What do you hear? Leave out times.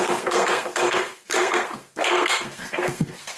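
Work noises from installing a bathtub drain: metal parts and tools clinking, clicking and scraping.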